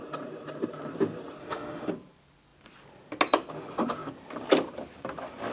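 Brother SH40 computerised sewing machine finishing a one-step buttonhole, its stitching stopping a moment in. Then scattered clicks and small handling sounds as the work is taken off the machine, with one sharper click about four and a half seconds in.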